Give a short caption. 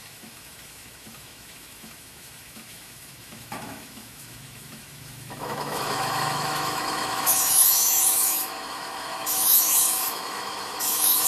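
Bench grinder running with a steady motor hum while a steel scissor blade is pressed against the grinding wheel to shape it into a knife.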